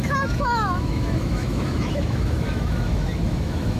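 Steady low rumble of an airliner cabin, engine and airflow noise heard from a passenger seat, with a voice briefly chattering or laughing in the first second.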